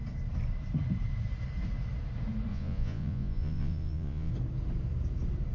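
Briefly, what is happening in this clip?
R62A subway car running along the 7 line, heard from inside the front of the car: a steady low rumble of the train under way.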